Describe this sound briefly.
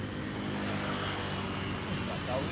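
A motor vehicle passing on the road close by.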